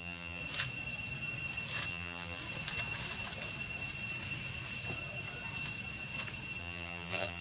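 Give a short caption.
Steady, high-pitched drone of cicadas with a low rumble underneath, and a few faint clicks.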